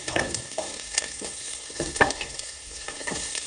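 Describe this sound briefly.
Onion, garlic and ginger sizzling in hot oil in a stainless steel pan, with a spatula stirring and scraping across the pan's bottom in many short strokes.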